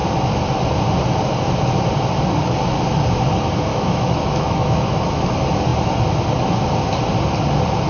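Steady mechanical hum of a running fan, with two faint light ticks partway through.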